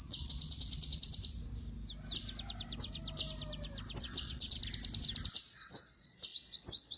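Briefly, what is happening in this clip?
A kolibri ninja (Van Hasselt's sunbird) singing loudly.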